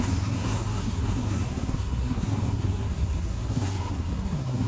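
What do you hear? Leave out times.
Honda TRX400EX quad's single-cylinder four-stroke engine running steadily on the move.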